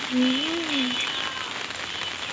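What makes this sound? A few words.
frog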